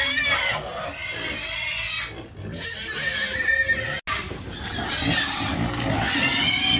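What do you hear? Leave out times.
Pigs squealing: long, high-pitched, wavering cries, one after another.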